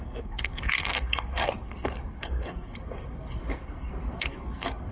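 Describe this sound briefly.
Close-up chewing and crunching of fried dried squid.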